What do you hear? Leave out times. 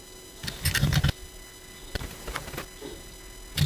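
Hand drill cranked in short bursts, drilling 1.5mm holes in thin resin model panels, with rattling clicks.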